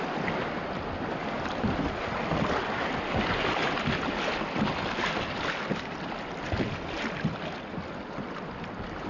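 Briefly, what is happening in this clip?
Rushing river water around a kayak running a shallow rocky riffle, with splashes from the paddle strokes and wind buffeting the microphone.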